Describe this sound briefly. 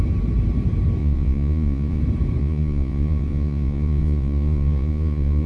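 Airbus A321neo cabin noise on approach: a steady low rumble of airflow and engines, with a thin high whine from its CFM LEAP-1A engines held throughout.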